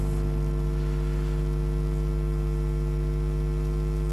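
Steady electrical mains hum in the sound system, a low buzz with evenly spaced overtones that does not change.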